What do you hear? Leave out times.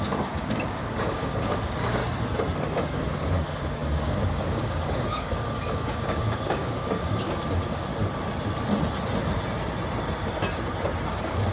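Caterpillar D9L crawler dozer's V12 diesel engine idling steadily, with a low hum that swells and eases now and then and a few light knocks.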